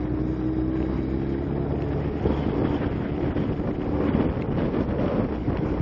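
A vehicle's engine running steadily with wind noise on the microphone, its hum rising slightly in pitch over the first couple of seconds while the vehicle moves through traffic.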